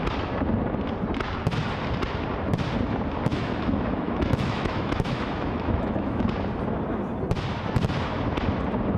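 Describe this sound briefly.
Fireworks display.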